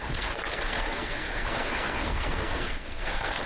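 Wind buffeting the on-bike camera's microphone as a mountain bike descends a dirt singletrack at speed, with the rumble of tyres on the trail and a few short rattling clicks from the bike.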